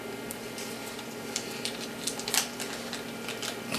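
Paper wrapper of a stick of butter crinkling and tearing in short scattered crackles as it is peeled off by hand, over a steady low hum.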